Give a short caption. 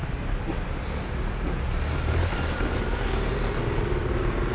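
A trials motorcycle engine running while the bike rides a woodland section.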